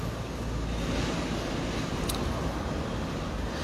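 Steady low rumbling background noise without any clear pitch or rhythm.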